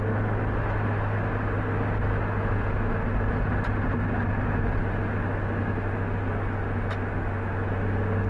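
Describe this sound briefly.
A car driving at about 35 to 45 mph, heard from inside the cabin through the dash cam's microphone: steady engine hum and road noise.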